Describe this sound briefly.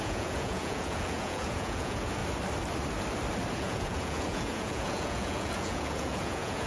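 Fast, shallow mountain stream rushing over stones: a steady, unbroken noise of moving water.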